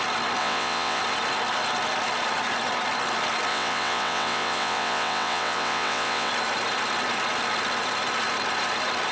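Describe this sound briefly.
Atlas Craftsman 12-inch lathe running with a form gear cutter on its spindle milling a tooth into a gear blank: a loud, steady machining noise with faint steady whining tones.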